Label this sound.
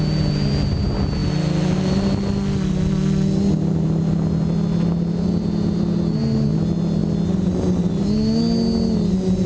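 quadcopter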